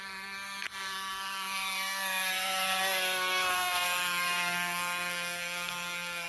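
Radio-controlled model aeroplane flying past close by: the whine of its motor and propeller swells, is loudest midway, then slides steadily down in pitch as the plane passes and climbs away.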